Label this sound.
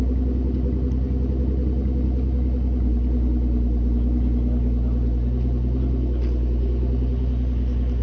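car exhaust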